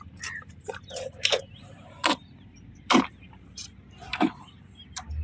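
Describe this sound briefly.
A calf drinking thinned buttermilk from a plastic tub.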